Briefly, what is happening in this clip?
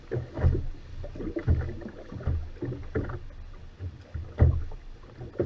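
Oars of a Venetian rowing boat stroking and splashing through the water, with repeated knocks. A low steady rumble runs underneath for the first part.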